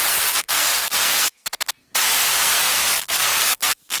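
Loud static hiss from the stage sound system's microphone feed, cutting out and back in abruptly several times and drowning out everything else: the microphone signal is breaking up.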